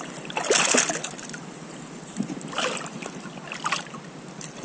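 Sea water lapping and splashing against the side of a kayak, with three short, louder splashes: about a second in, near three seconds and near four seconds.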